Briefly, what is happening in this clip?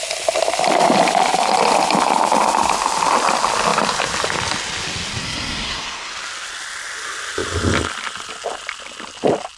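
Cola poured from a plastic bottle over ice into a glass jar, fizzing hard, with the pitch of the pour rising as the jar fills.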